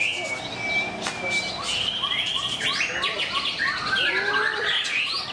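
Several caged white-rumped shamas singing at once: dense, overlapping whistled phrases and trills with runs of rapid chattering notes.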